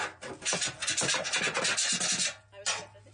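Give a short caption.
A hand tool and fingers scraping and rubbing over a GE dryer's sheet-metal base and blower opening, working packed lint loose.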